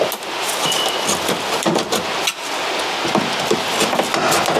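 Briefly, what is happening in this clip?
Irregular small clicks, knocks and rattles of metal parts as the centre switch panel of a 1969 Morris Mini dashboard is worked loose by hand.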